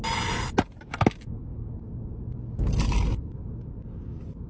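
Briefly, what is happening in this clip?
Close-up eating and food-handling sounds: biting and chewing a cheeseburger, the soft bun pulled apart by hand, and paper wrapping rustling, in irregular bursts over a steady low rumble.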